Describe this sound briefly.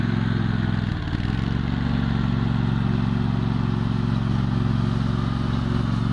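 Toro 6x4 off-road lawn mower's engine running steadily at a constant speed.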